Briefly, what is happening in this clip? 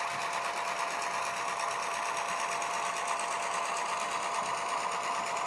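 Class 141 diesel engine sound from a LokSound V5 DCC sound decoder, played through the small speakers of a running model locomotive.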